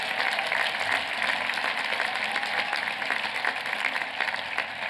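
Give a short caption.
Audience applauding.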